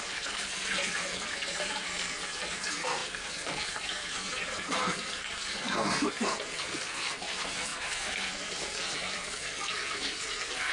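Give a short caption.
A few knocks.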